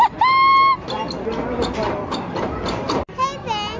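A young child's high voice: a loud call held for about half a second near the start, then, after a cut, a wavering squeal near the end, with a run of light clicks and knocks in between.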